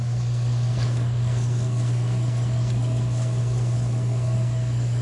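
A steady low hum with a faint, steady higher tone above it.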